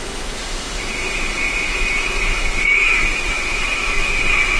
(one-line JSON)
{"date": "2022-09-01 21:00:00", "description": "incandescent filament...tungsten filament in a failed 60W light bulb...", "latitude": "37.85", "longitude": "127.75", "altitude": "101", "timezone": "Asia/Seoul"}